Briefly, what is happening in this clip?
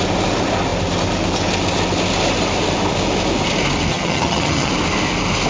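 Heavy diesel scrap-handling machinery running steadily under load, with scattered sharp cracks and metal squealing as a truck body is torn apart for scrap.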